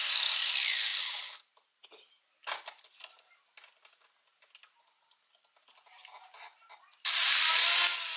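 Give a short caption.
Angle grinder grinding the cutting edge of a steel lawn mower blade held in a sharpening jig.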